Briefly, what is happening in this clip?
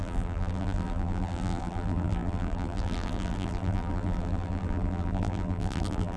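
Fishing boat's engine and gear running steadily while a longline is hauled in over the rail.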